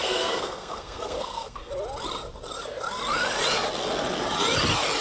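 Traxxas XRT RC truck running on a 12S 800 kV brushless motor, its motor and drivetrain whine rising and falling with the throttle, with one thump about four and a half seconds in.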